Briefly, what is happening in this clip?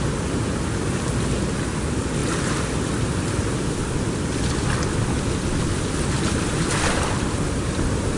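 Steady rushing of river water.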